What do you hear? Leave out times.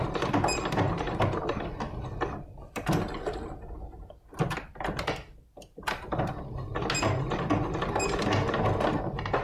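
Electric home sewing machine stitching in short runs.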